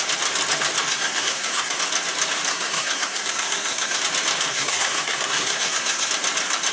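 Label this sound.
lathe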